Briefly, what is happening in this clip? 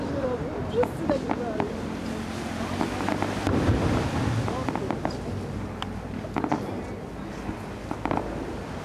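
Aerial firework shells bursting in the sky, a string of sharp bangs at irregular intervals, some single and some in quick pairs.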